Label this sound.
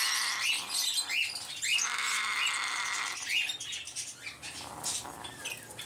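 parrot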